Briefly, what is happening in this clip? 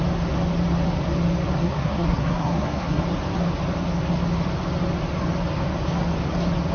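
A car ferry's MWM marine diesel engine running steadily, heard inside the wheelhouse as an even low hum that does not change.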